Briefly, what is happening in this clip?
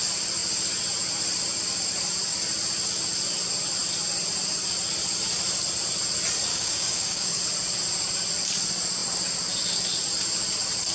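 Steady forest insect chorus, a continuous high buzzing hiss, over a steady low hum.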